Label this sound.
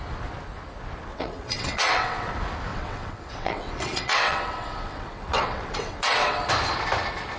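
metal gate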